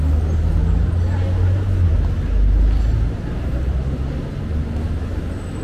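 A road vehicle's low engine rumble in street traffic, swelling as it passes and loudest about halfway through, then easing off.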